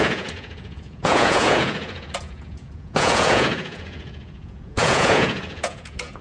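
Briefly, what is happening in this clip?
Heckler & Koch submachine gun firing on full auto.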